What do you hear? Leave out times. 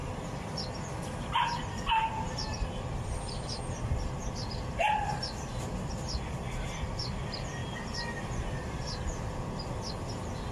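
A dog barking.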